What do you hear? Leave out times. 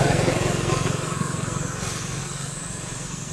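A motor vehicle's engine hum fading away as it moves off. A steady high buzz runs on behind it.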